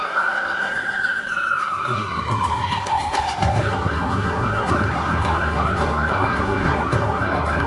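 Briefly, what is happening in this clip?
Fire engine siren.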